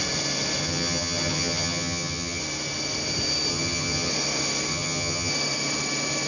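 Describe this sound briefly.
CRS-V sonic drill rig running.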